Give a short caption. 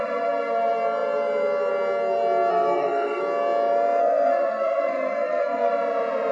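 Civil defence warning siren wailing with more than one tone sounding at once.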